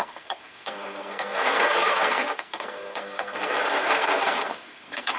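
Singer electric sewing machine stitching through fur fabric. It runs in two stretches, from about half a second in to near the end, with a brief pause between them. A few light clicks come before and after the runs.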